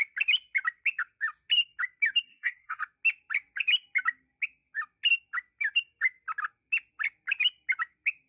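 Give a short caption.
Yellow-vented bulbul (trucukan) singing 'ngropel'.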